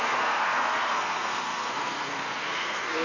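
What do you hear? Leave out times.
A car passing on an expressway.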